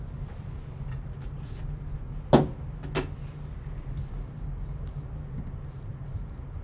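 Two sharp plastic clicks from a hard plastic trading-card case being handled and set down on a table. The first, nearly two and a half seconds in, is the louder; the second comes about half a second later. A steady low hum runs underneath.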